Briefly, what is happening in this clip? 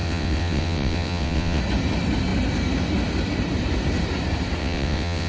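Freight cars of a manifest train rolling past: a steady rumble and clatter of steel wheels on the rails.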